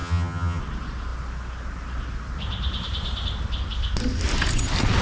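A bird's short trilled call, a rapid run of high notes lasting about a second and a half, over a low steady rumble. A louder rush of noise comes in during the last second or so.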